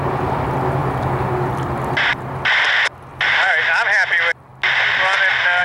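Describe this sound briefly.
Unlimited hydroplane's turbine engine running at speed.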